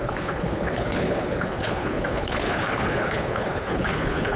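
Table tennis rally: the plastic ball clicking off the paddles and bouncing on the table in quick, irregular clicks, with one sharper hit about halfway through. There is steady background noise of a large gym.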